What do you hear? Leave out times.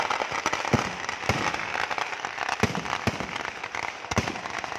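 Firework display: rapid, irregular strings of firecracker bangs, loud throughout.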